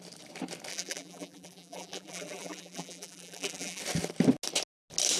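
Plastic packaging bags rustling and crinkling as they are handled and lifted out of a box, with louder crinkles near the end.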